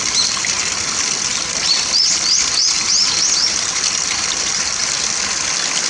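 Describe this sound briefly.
Shallow stream water trickling steadily over stones.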